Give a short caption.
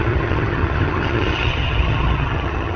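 Airflow rushing over the microphone of a paraglider pilot in steady flight, a continuous wind noise with faint wavering tones.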